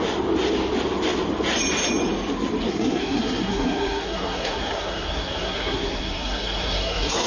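Film soundtrack ambience: a steady rumbling noise with a few faint clicks, broken near the end by a sudden loud hit.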